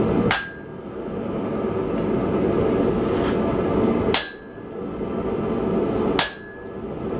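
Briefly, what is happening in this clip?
Hand hammer striking red-hot wrought iron on an anvil.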